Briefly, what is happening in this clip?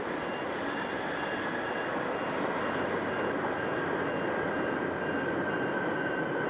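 Boeing 747-400 Dreamlifter's four turbofan engines running loud during the landing rollout.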